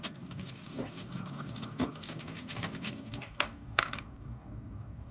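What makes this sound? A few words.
sanding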